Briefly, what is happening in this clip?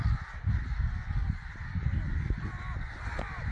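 Many birds calling at once in a dense, continuous chatter, over a low uneven rumble.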